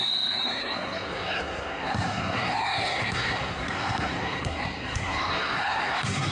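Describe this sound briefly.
Indoor volleyball rally in a large, echoing hall: players and spectators calling and shouting, with ball hits and bounces.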